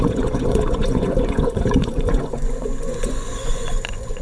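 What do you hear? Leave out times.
Muffled underwater water noise heard through a camera's waterproof housing: a continuous low sloshing and rushing that swells and eases irregularly.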